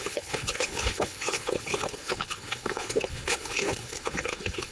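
Spoon stirring lamb shanks through a thick curry sauce in a metal pot, with irregular knocks and scrapes against the pot over a low sizzle.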